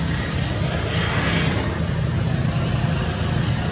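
Steady low rumble with an even hiss of outdoor background noise, brightening briefly about a second in.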